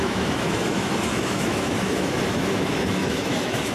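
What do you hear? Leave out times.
Loaded steel-coil wagons of a heavy freight train rolling past at speed.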